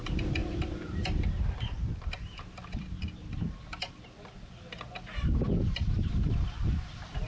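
Wind buffeting the microphone in uneven gusts, the strongest about five seconds in. Scattered light clicks and taps come from hand-fastening a plastic light bracket onto a bamboo pole.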